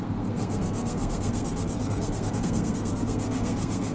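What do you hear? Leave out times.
Hand nail file rasping back and forth over fingernails in quick strokes, in runs that stop and start: cured polygel nails being filed into shape. A steady low hum runs underneath.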